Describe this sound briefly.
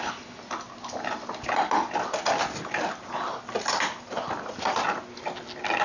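Dogs chewing on bones: irregular crunches and clicks of teeth on bone, with a faint steady hum beneath.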